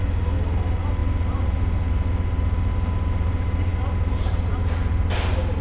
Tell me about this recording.
recorded outside, trains, repairing works etc. june 6, 2008. - project: "hasenbrot - a private sound diary"